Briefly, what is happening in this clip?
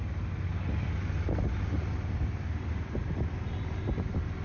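Road and traffic noise while riding along a city street: a steady low engine hum under a rushing noise.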